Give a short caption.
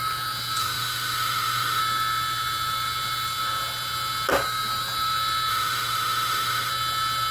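Malectrics Arduino spot welder firing through handheld probes onto nickel strip on a battery pack.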